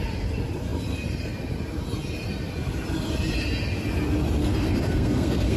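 Double-stack intermodal freight cars rolling past at track side: a steady low rumble of steel wheels on rail, with faint high wheel squeal, growing louder about four and a half seconds in.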